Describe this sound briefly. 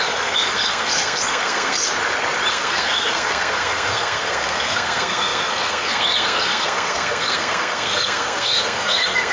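Outdoor ambience of small birds chirping and singing in short high calls, over a steady even hiss.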